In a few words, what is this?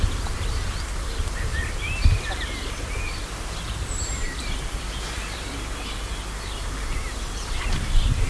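sheep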